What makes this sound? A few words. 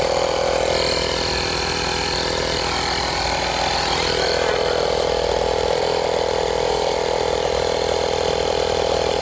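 air compressor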